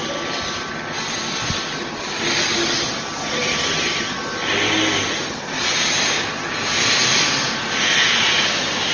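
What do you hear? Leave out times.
Rhythmic breathing through the nose during pranayama, with one nostril closed by the hand.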